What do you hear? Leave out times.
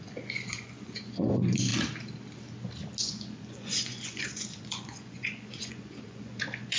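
A person eating: wet chewing with lip smacks and small mouth clicks at an irregular pace, over a faint steady low hum.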